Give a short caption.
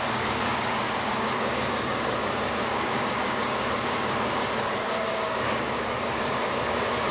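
Inboard boat engine running steadily on its first test run after installation.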